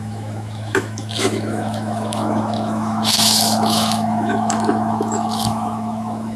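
Key jingling and clicking in a riding mower's ignition switch, a few sharp clicks and short rattles, with no engine cranking or starting: the mower's safety lockout is holding it off because a steering lever is out of place. A faint steady hum sits underneath.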